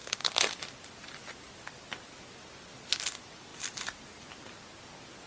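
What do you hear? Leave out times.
Mandarin orange peel being torn off the fruit by hand, close up.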